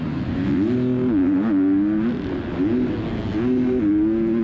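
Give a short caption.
250cc four-stroke motocross bike heard from onboard at race pace: the engine revs up and falls back again and again as the rider accelerates, shifts and rolls off for jumps and corners, over a constant rushing noise.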